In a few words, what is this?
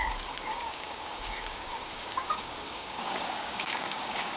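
goat and chickens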